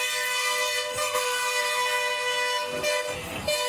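A vehicle horn sounding long and loud, two tones together with a stack of overtones, breaking off briefly about three seconds in and starting again near the end.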